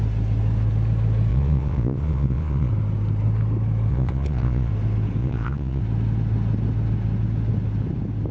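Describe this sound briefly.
400 cubic inch Chevy small-block V8 idling steadily, a constant low hum, with a few faint ticks over it.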